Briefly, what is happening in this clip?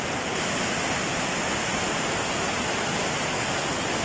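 Fast-flowing stream rushing over rocks in rapids: a steady, unbroken rush of water.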